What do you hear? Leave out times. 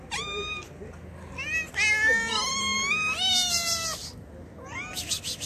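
Several hungry cats meowing for food over and over, their calls rising and falling in pitch and sometimes overlapping.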